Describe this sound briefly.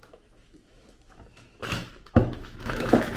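A blue woven-plastic IKEA shopping bag rustling as it is lifted.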